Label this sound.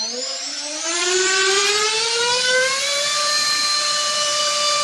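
compressor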